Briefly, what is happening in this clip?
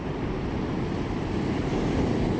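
Ocean surf breaking and washing in, a steady rushing that swells and eases, with wind rumbling on the microphone.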